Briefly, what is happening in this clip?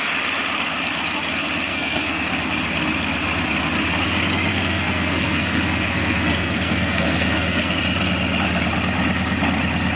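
Propeller aircraft's piston engine running at taxi idle.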